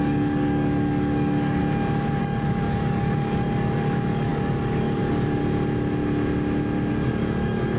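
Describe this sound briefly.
Cabin noise of an Airbus A350-900 climbing after takeoff: a steady rush of airflow and Rolls-Royce Trent XWB engine noise, with several steady hum tones running through it.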